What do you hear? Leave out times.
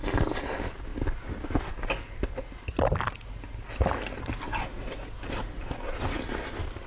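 Slushy ice being bitten and chewed in the mouth, close to a clip-on microphone: a run of sharp, irregular crunches.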